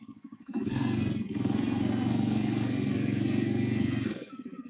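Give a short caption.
CFMoto CForce 600 ATV's single-cylinder engine pulling hard under throttle while riding.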